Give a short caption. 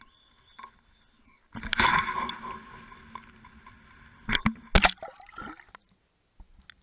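Water splashing and sloshing against a Waterwolf underwater camera as it breaks the surface and goes back under.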